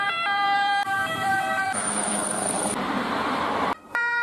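Emergency-vehicle siren tones in short spliced snippets, stepping between pitches, with road traffic noise between them and abrupt cuts.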